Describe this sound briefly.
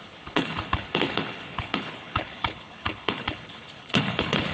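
Aerial firework shells bursting in a rapid-fire starmine barrage.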